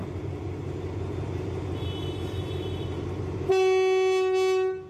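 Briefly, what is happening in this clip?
Steady road traffic noise.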